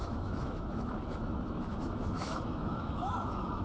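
Steady low rumble of city street ambience and distant traffic, with a brief tick about halfway through and a faint snatch of passers-by's voices near the end.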